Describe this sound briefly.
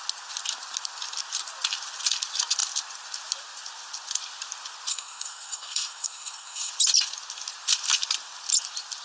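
Great tits pecking at a mesh-bag seed ball and tapping food on a metal perch: irregular sharp taps and clicks, some coming in quick runs of several strokes.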